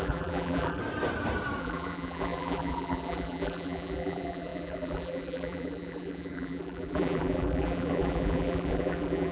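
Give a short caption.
London Underground Northern line tube train slowing into a platform: a whine falling steadily in pitch as it brakes, over the rumble of wheels on rail.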